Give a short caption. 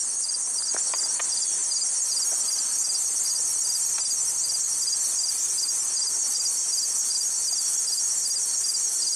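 A steady, high-pitched insect chorus with a regular pulsing beat that runs without a break.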